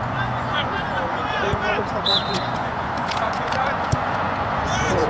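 Players' voices calling across an open football pitch, with a single sharp thud of a football being struck by a boot about four seconds in.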